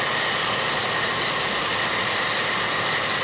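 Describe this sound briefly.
Bizon Z056 combine harvester at work cutting and threshing grain: its diesel engine and threshing machinery running under load with a steady, even drone and a steady high whine over it.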